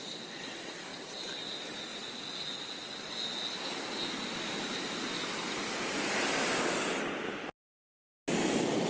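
Waves breaking and washing up a sandy beach, a steady rushing wash that grows louder over the stretch. Near the end the sound cuts out completely for under a second, then returns.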